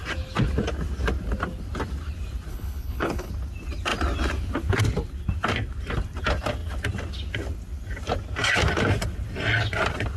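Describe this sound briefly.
Interior trim panel of a Saturn Sky being pried loose beside the seat: about half a dozen sharp snaps and clicks of its retaining clips letting go, spread out.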